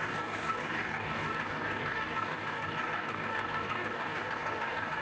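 Ford Econoline van's engine idling steadily, heard from beside the vehicle.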